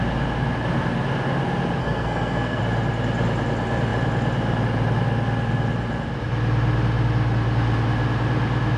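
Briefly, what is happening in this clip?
Class 222 Meridian diesel multiple unit running at the platform: a loud, steady low engine hum from its underfloor diesel engines.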